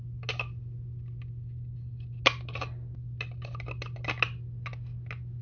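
Victorinox Venture Pro knife being worked into its hard plastic sheath: a string of plastic clicks and short scrapes, the loudest a sharp click about two seconds in, over a steady low hum.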